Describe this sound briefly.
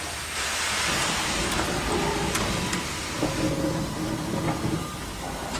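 Southern Pacific 4449 'Daylight' oil-fired 4-8-4 steam locomotive moving slowly.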